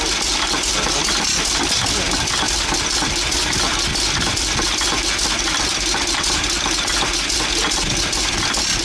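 Antique C.H.&E. Mfg. Co. stationary gas engine with twin flywheels idling steadily, with an even mechanical clatter.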